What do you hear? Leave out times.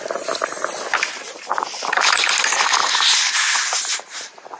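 Irregular splashing and handling noise, with knocks, rustles and sloshing water, as a hooked redfish is scooped up in a landing net and lifted into a small plastic boat.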